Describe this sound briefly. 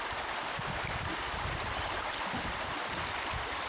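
Steady rush of a shallow river flowing past a cobble bank.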